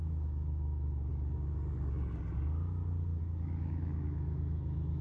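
Ducati Monster 620's air-cooled L-twin engine running under way, a steady low rumble whose pitch shifts about halfway through.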